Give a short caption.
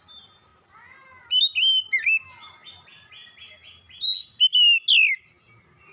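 Oriental magpie-robin singing.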